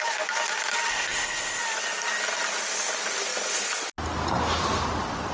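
Cloth polishing a brass lever door handle: a quick run of short rubbing scrapes and clicks in the first second or so, then only faint hiss.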